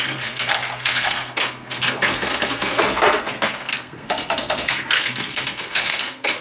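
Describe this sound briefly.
Coins being fed into a Merkur Bonus Komet slot machine and dropping through it, with rapid, irregular clicking and clattering as its roller-digit coin-memory counter counts up. A steady low hum from the machine runs underneath.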